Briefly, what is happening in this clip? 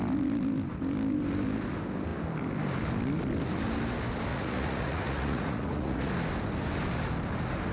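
Motocross dirt bike engine at race speed, heard from on the bike, its revs repeatedly rising and falling as the rider accelerates and shifts along the track. Wind and rushing noise on the microphone run under it.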